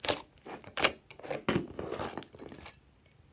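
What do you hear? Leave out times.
Hands squeezing and stretching glossy slime, making irregular sticky clicks and pops.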